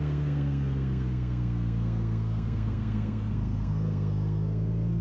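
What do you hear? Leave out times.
Motorcycle engine heard from the rider's seat while riding, its pitch rising and falling with throttle and gear changes, under a steady rush of wind noise.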